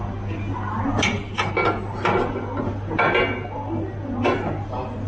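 Steel pry bar (jimmy bar) knocking and scraping against the slider bracket and chassis as the slider is levered forward: several irregular metallic clanks over a steady low hum.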